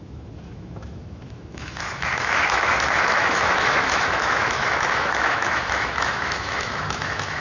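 A brief hush, then an audience breaks into applause about one and a half seconds in and keeps clapping steadily.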